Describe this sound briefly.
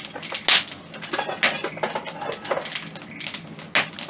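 Wood fire crackling in a clay stove: a dense run of small irregular pops.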